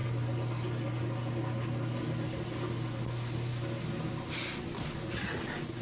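A steady low hum, like a household appliance or fan, with a single click about two and a half seconds in and a few brief rustles near the end.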